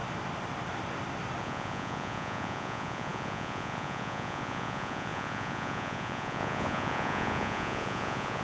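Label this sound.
vehicle engine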